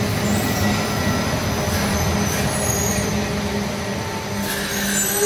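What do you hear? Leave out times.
Underground metro train pulling into the station, a steady loud rumble of its motors and wheels on the rails as it passes along the platform.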